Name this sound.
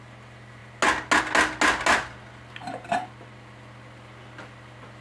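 pot and cup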